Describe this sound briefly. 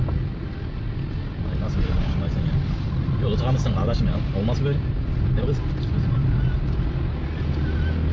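Car cabin noise while driving, a steady low rumble of engine and road, with indistinct voices coming and going over it.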